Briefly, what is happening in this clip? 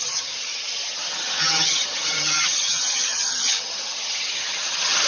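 Harbor Freight 4.5-inch angle grinder with a thin aluminum-oxide cut-off wheel cutting through the rusted sheet-steel floor pan of a 1970 VW Beetle. The motor's whine sags and recovers as the wheel bites into the metal and eases off, with repeated stretches of loud grinding hiss.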